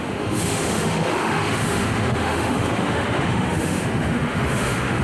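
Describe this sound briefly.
Steady vehicle noise: a continuous low rumble with no breaks.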